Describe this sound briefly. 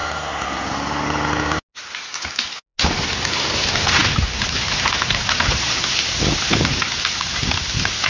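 Chainsaw cutting into a tree trunk at full throttle.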